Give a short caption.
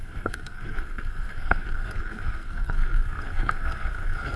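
Mountain bike ridden fast over a bumpy dirt trail: wind buffets the camera microphone, the tyres rumble, and the bike knocks and rattles over bumps, with a steady mid-pitched whir underneath.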